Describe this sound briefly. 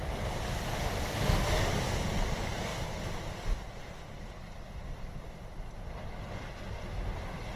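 Ocean surf.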